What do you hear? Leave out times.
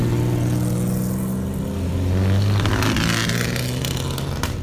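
Classic cars and motorcycles driving past one after another at low speed, their engines running. The engine pitch rises and falls as each one goes by.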